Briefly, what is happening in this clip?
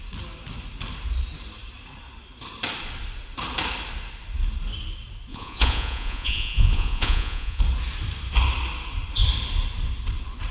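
Squash rally.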